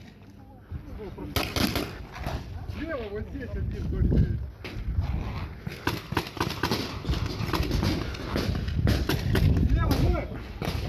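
Sporadic sharp pops of paintball markers firing across the field, a few close together near 2 seconds in and more a little past the middle. Faint distant voices of players come and go, over a low rumble of wind and handling from a moving camera.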